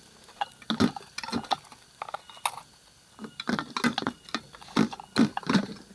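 Irregular clicks, taps and crackles of large grasshoppers landing on and clambering over a clear container, their feet scratching its hard surface. The loudest click comes about a second from the end.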